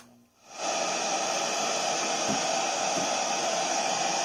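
A click as the SuperSonic SC-3201BT portable radio cassette player is plugged in, then, about a second in, a loud steady hiss of static from its speaker as it powers up on no station.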